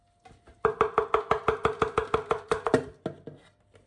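A plastic jar knocked rapidly against a stainless steel mixing bowl to shake ground walnuts out into the batter. About ten quick taps a second for some two seconds make the bowl ring, then a few softer taps follow.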